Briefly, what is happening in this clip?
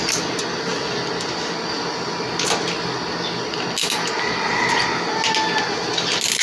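Small clicks, taps and scratchy rustles of hands handling wires and a plastic connector inside a washing machine's rear panel.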